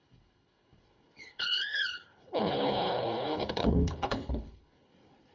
Soundscapes > Indoors
Creaking wooden door v03
Door, Room, Wooden